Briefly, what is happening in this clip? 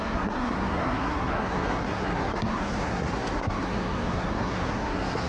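Road traffic on a wet, snowy city street: a car passes.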